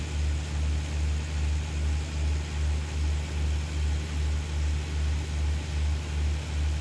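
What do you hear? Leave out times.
Deep, steady diesel drone of a Thai express passenger train standing at the platform, with a regular pulsing throb.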